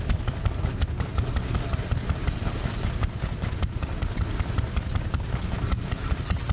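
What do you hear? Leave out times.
Small antique stationary gas engine running with a fast, even firing beat. It is driving a belt-powered corn sheller as ear corn is fed in and shelled.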